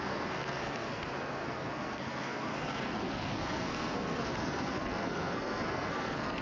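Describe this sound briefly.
Ocean surf breaking and washing up the beach, mixed with wind on the microphone.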